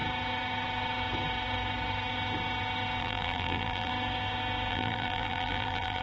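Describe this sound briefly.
Hydraulic press brake's pump motor running steadily between bends, a constant machine hum made of several fixed tones.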